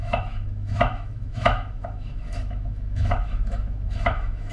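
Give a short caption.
Kitchen knife slicing a cucumber on a wooden cutting board: about nine separate knocks of the blade on the board, unevenly spaced, over a low steady hum.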